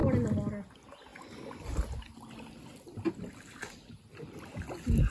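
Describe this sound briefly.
Kayak paddling.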